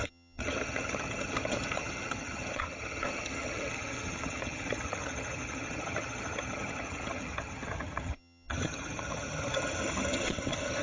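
Toy tram or trolleybus rolling across the floor: a steady mechanical whirring with a few sharp plastic clicks and knocks. It cuts out to silence twice, briefly.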